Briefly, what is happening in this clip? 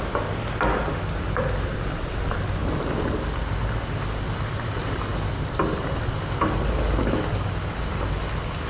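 Orecchiette and tomato sauce sizzling in a frying pan on high heat, stirred with a wooden spoon that knocks against the pan a few times.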